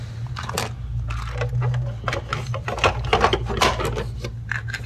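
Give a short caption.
Plastic toy playset parts clicking and knocking as they are handled and moved about.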